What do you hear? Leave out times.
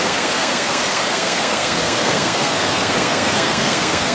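Floodwater pouring over a dam's spillway and churning in the channel below: a loud, steady rush of water that never lets up. The dam is overwhelmed by a river in full flood.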